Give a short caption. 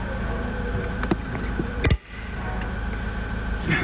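A screwdriver clicking and knocking against metal engine parts while being worked in behind a sprocket to find a locking point.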